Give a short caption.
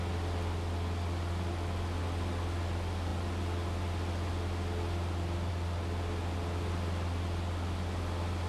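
Piston engine and propeller of a single-engine light aircraft at takeoff power, heard from inside the cabin as a loud, steady drone with a deep hum.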